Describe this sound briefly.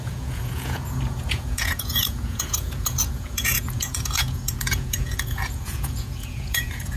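Metal fork clinking and scraping against a plate in scattered taps as the last food is cleaned off it.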